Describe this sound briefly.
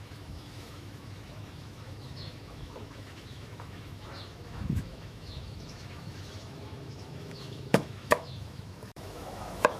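Steel cleaver slicing a carrot on a wooden cutting board.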